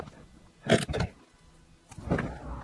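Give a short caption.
Hands working the leather padding on a roll cage: a few faint taps and clicks.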